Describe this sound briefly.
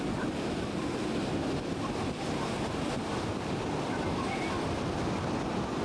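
Breaking ocean surf washing steadily, with wind blowing across the microphone.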